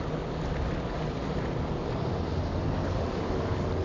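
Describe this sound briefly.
Yamaha outboard motors on center-console boats running at speed through rough inlet water, a steady engine drone over splashing water and wind.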